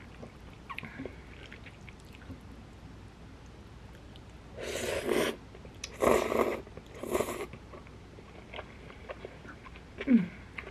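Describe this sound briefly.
Close-miked eating of black bean noodles.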